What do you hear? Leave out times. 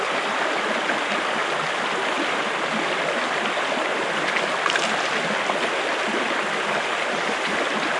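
Shallow river running steadily over stones in a riffle.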